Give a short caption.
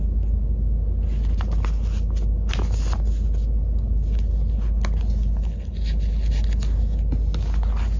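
Paper being handled in a handmade junk journal: cards and paper tags are slid against the pages and lifted out of paper pockets, making soft rustles and scratches with scattered light taps.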